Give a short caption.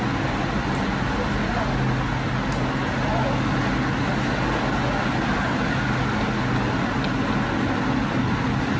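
Steady background rumble and hiss with a faint low hum and faint distant voices, at an even level throughout.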